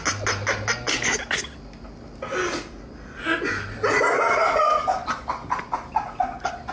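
Stifled giggling and snickering in quick breathy bursts, about five a second, with a louder stretch of laughter around four seconds in.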